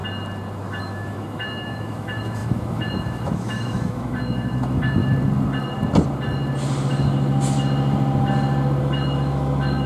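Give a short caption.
Diesel passenger train rumbling and growing steadily louder, with a bell ringing at a steady pace throughout.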